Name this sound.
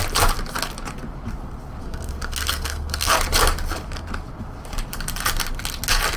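card packs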